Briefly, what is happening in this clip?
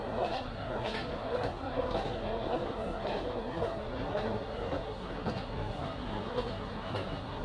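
Running sound from inside a KiHa 40 diesel railcar under way: steady engine and wheel noise, with the clickety-clack of the wheels passing over rail joints throughout.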